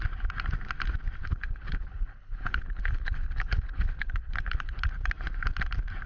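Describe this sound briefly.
Handling noise from a GoPro Hero 3 Black strapped to a running puppy: dense, rapid knocking and rubbing as the camera and its cardboard mount jostle against the harness and fur, over a steady low rumble.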